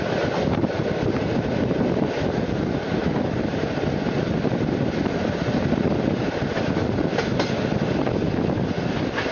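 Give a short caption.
Passenger train running at speed, heard from an open carriage window: a steady rumble and rush of air, with the irregular clickety-clack of wheels over rail joints.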